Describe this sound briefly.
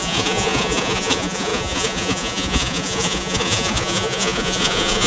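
Handheld butane canister torch hissing steadily as it sears beef bone marrow in a pan, with the fat crackling and popping under the flame.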